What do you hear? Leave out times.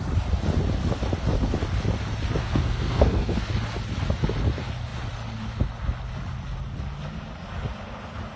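Wind buffeting the microphone in gusts.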